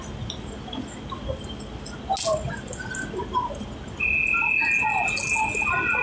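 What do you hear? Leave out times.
Ambience of a rain-wet pedestrian shopping street, with faint scattered sounds.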